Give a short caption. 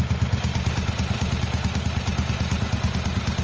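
Motorcycle engine running steadily and loudly, a fast even beat of firing pulses.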